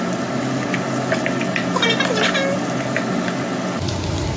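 Fried rice sizzling in a nonstick frying pan, with a wooden spatula stirring and scraping and ticking against the pan. About one and a half seconds in there is a brief high-pitched call.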